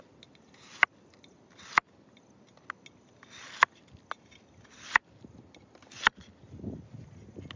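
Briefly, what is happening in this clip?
Large kitchen knife slicing a peeled cucumber into rounds on a plastic cutting board: a short rasp as the blade goes through.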